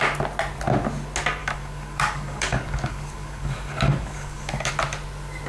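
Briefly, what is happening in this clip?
Cables and plugs being handled and pushed into the jacks of a Zoom U-24 audio interface on a wooden desk: a scattered run of clicks and knocks.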